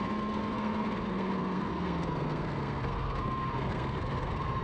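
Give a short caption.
Mini ROK kart's 60cc two-stroke engine at race speed.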